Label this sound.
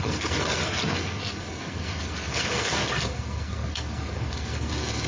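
chicken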